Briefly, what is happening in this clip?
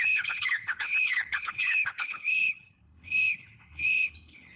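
Grey francolin calling: loud, sharp, high notes repeated in series.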